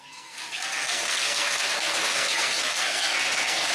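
Audience applauding, swelling over the first second and then going on steadily.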